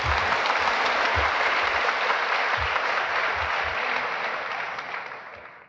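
Lecture-hall audience applauding steadily, fading away in the last second.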